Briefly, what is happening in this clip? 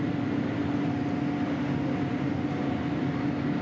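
Cabin noise of a Boeing 787-8 Dreamliner climbing after takeoff, its Rolls-Royce Trent 1000 engines running: a steady rush of air with a held hum and a few steady tones.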